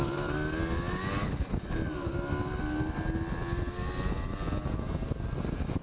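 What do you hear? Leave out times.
Aprilia Classic 50 moped's two-stroke single-cylinder engine pulling away and accelerating.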